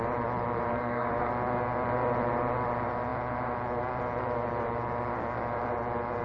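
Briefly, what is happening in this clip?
Tiny model-car engine running at a steady speed under load on a homemade dynamometer, a continuous even buzz.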